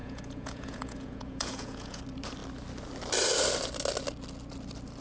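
Hcalory 5 kW diesel air heater running with a steady hum. Food packaging crinkles over it: a click about a second in, then a loud crinkling rustle for about a second near the middle.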